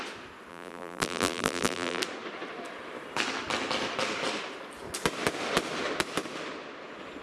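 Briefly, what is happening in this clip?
Fireworks display: a dense, continuous rapid crackle with many sharp bangs of bursting shells among it, easing off briefly a couple of times.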